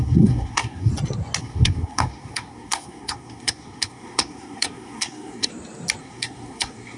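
Steady clock-like ticking, about two and a half sharp ticks a second, with a few dull low thuds in the first two seconds.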